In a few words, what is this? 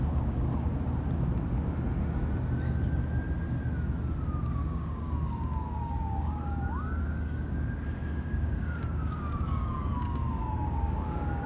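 siren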